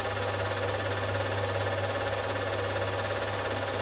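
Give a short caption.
Film projector running: a steady mechanical clatter of the film transport over a constant low motor hum.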